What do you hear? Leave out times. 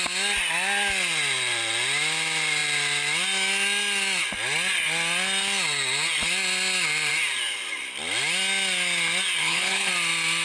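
Two-stroke Stihl top-handle chainsaw cutting through a red oak trunk. Its engine pitch rises and sags again and again as the throttle is worked and the chain bites into the wood.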